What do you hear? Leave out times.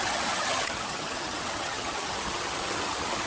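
Steady rush of water from a waterfall and rocky stream.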